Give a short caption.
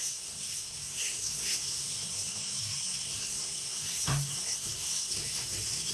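Tap water running steadily while a stiff brush scrubs a small metal jug held under the stream, in quick rasping strokes that come thick and fast for much of the time.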